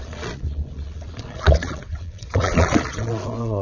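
Water splashing at the side of a kayak as a hooked rainbow trout is brought alongside and handled, with one sharp, loud knock a little under two seconds in. A man's voice murmurs through the last second or so.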